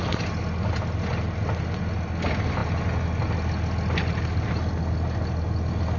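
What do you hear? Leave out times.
Dump truck's diesel engine droning steadily, heard from inside the cab, as the truck rolls down a grade held on its exhaust brake, which the driver finds rather weak. Scattered short knocks and rattles from the truck over the gravel road.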